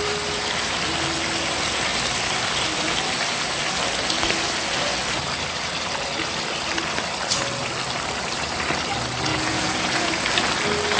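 Pork pieces sizzling steadily in hot rendered fat in a frying pan, with a wooden spatula scraping through the meat near the end.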